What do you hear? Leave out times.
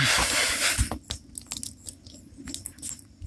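Wood fire crackling.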